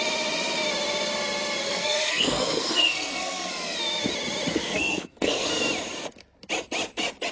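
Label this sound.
cordless drill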